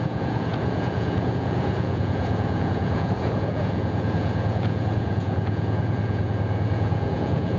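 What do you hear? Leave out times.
Express train with LHB coaches running along the rails: a steady, loud, low rumble of wheels on track.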